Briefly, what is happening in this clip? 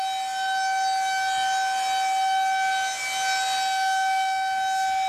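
Federal Signal 2001-SRNB rotating electromechanical warning siren sounding a steady single-pitch tone during a monthly test. Its loudness swells and dips as the horn rotates.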